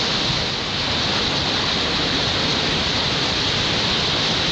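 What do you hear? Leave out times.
Whitewater rushing steadily through a rapid in an artificial whitewater course channel.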